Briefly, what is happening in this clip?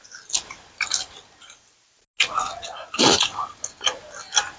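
Close-up chewing of crisp fresh raw greens.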